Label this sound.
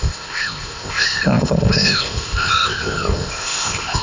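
kitten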